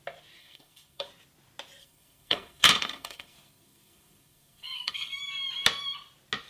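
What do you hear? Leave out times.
A knife and wooden cutting board knocking and clinking against a stainless-steel bowl as avocado pieces are scraped in, with about nine separate knocks.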